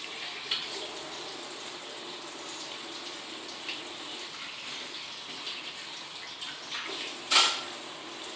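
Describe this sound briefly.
Mushrooms and meatballs sizzling in a steel wok over a gas flame, with a metal spatula scraping and clanking against the wok.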